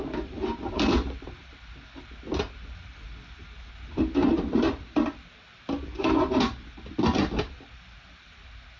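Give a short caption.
An Equate warm-mist humidifier being handled and unpacked: irregular rubbing and scraping with scattered clicks and knocks.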